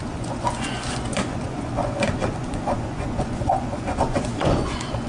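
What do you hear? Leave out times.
Handling noises from pipe and fittings being worked in a wall cavity: scattered small clicks, taps and rustling.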